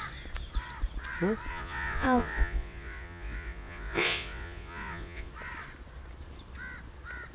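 Birds calling in the trees, a steady run of harsh, crow-like caws repeating a few times a second. About three and a half seconds in comes a single sharp crack, the loudest sound, which fits the air gun being fired.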